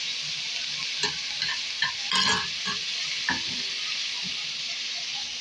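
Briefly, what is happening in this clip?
Chopped red onions sizzling in hot oil in a stainless-steel pot: a steady frying hiss. A few sharp knocks stand out.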